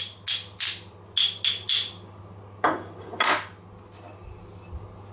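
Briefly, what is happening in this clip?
Solid hardwood rods clacking against each other and being set down on a wooden workbench: sharp, ringing wooden knocks in several quick clusters.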